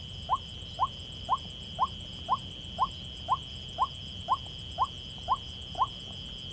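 White-breasted waterhen call notes, short rising squeaks repeated very evenly about twice a second, the lure call used to draw the birds in at night. Under them runs a steady high-pitched chorus of night insects.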